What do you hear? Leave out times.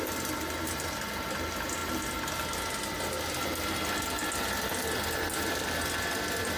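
Electric gearmotor on a Spomasz meat mixer running steadily and driving a roller chain over large sprockets. It gives a low hum and a steady whine, with the chain clicking over the sprocket teeth.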